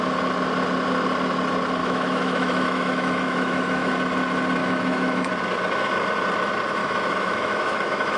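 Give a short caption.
Lodge and Shipley manual metal lathe running under power while turning a high-carbon steel hex bar with a carbide insert: a steady machine whine with cutting noise.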